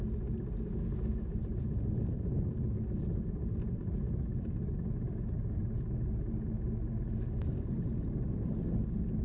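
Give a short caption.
Fishing boat's engine running steadily, a low, even drone.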